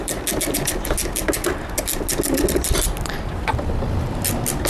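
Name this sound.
ratchet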